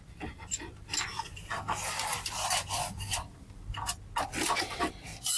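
Small clicks and rustles of a DPF-cleaning trigger spray gun and probe hose being handled. About five seconds in comes a loud hiss as the pressurised sprayer injects DPF cleaning chemical through a sensor hole into the exhaust.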